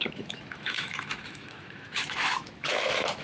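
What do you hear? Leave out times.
Handling noise from a leather ballet flat being turned over in the hands: irregular rubbing and crinkling with a few short sharp scuffs.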